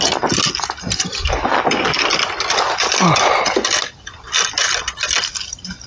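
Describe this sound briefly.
Fishing tackle handled on a kayak while switching to a crankbait.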